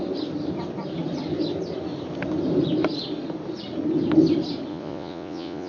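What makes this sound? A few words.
birds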